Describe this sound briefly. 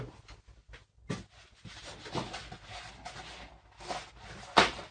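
Irregular knocks, clicks and clatter of small objects being handled.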